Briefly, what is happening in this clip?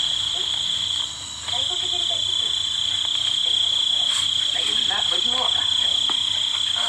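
Steady, shrill chorus of night insects such as crickets.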